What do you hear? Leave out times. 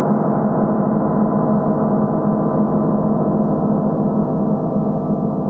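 Large 60-inch symphonic gong sounding in a continuous, sustained wash of many overlapping tones, strongest low in pitch, with no separate strikes standing out and the sound swelling and easing slowly.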